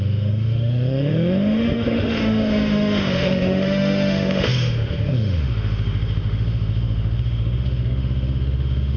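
Subaru WRX's turbocharged flat-four engine revving up over about two seconds, held at high revs for about three seconds, then dropping back and settling into a steady lower drone.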